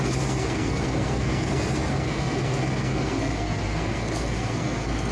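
Diesel engine of a Linde empty-container handler running steadily with a low, even hum.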